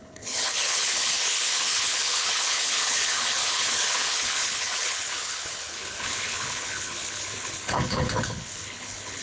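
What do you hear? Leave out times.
Water poured into a hot aluminium pan of roasted vermicelli.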